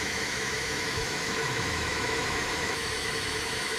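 SuperFlow flow bench running at about 28 inches of water test pressure: a steady rushing hiss of air being drawn through an aluminium cylinder head's intake port at about 300 CFM, with a faint steady tone in it.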